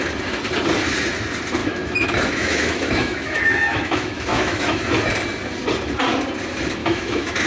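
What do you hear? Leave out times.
Freight train's yellow engineer's box wagons rolling past, their wheels clattering over the rail joints in a steady run of clicks and knocks.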